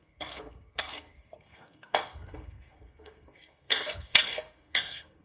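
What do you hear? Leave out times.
Broccoli and carrot being stir-fried.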